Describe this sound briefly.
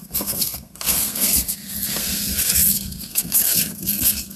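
Irregular soft crackling and rustling close to the microphone as the mother cat and her newborn kittens shift and suckle against fur and cardboard.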